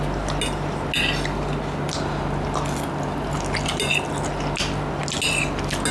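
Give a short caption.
A metal fork clicking and scraping on a plate as noodles are scooped up, with chewing and mouth sounds of eating between the strokes. The clicks are short and irregular, over a low steady hum.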